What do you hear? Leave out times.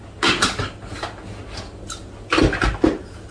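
A few short clatters and clicks from vitamin bottles and pills being handled at a kitchen counter, coming in three brief clusters, one of them as a dropped pill lands.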